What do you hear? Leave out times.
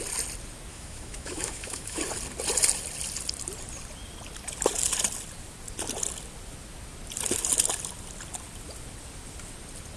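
A soft swimbait lure being retrieved through shallow water: several short bursts of splashing and swishing.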